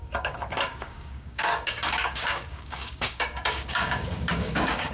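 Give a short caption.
Wrench clinking and clicking against steel nuts and bolts as 5/16-inch nuts are tightened down on the bolts through a hand-truck dolly frame. The clicks come in short irregular clusters, some with a faint metallic ring.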